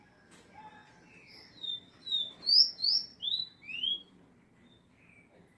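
Small caged songbird singing a quick phrase of about eight high, short chirps and slurred whistles, some rising and some falling, between about one and a half and four seconds in, with a few softer notes before and after.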